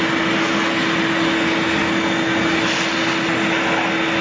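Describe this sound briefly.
Shop vacuum running steadily, sucking wood chips off a freshly CNC-routed plywood tray.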